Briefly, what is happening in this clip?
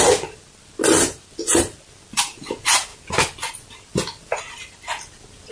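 Slurping of Chicken Ramen soupless aburasoba cup noodles.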